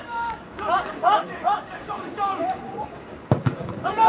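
Footballers shouting short, unintelligible calls to one another across an outdoor pitch. There are two sharp thuds about three and a half seconds in.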